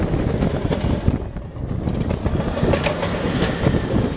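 Strong wind buffeting the microphone, a steady low rumble.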